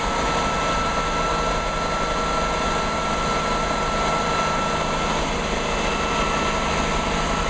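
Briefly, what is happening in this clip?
Bell 47G4A helicopter's piston engine and main rotor running steadily at operating RPM, heard from inside the cockpit.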